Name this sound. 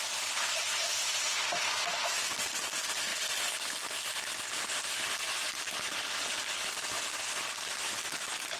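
frying pan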